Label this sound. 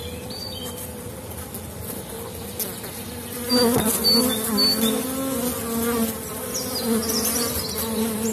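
honeybees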